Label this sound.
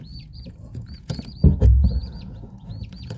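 chick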